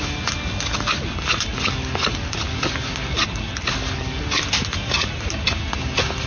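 Knife whittling a wooden stick: the blade bites and scrapes into the wood in irregular sharp cuts, one to a few a second.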